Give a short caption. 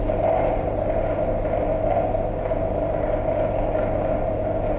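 Steady hum of an industrial sewing machine's electric motor running with the needle at rest, with a few faint clicks as the work is handled at the needle.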